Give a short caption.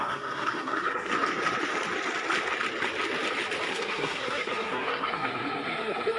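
A 7.5 HP electric monoblock water pump running steadily, with water gushing out of its 5-inch delivery pipe.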